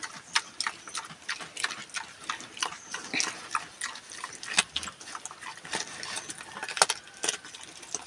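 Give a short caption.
Pig eating vegetable scraps from a metal bucket: steady, irregular chomping and smacking with many short crunching clicks.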